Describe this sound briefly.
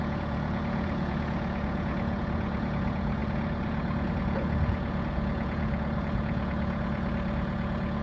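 Cat DP35N forklift's diesel engine running steadily at a low idle-like speed as the mast is lowered and the truck manoeuvres.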